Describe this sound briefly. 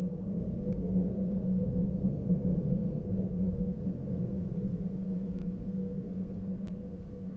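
A steady low hum.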